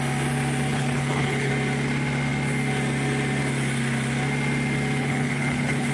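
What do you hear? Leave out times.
Diesel engine of a John Deere 110 tractor loader backhoe running steadily while the machine is maneuvered slowly.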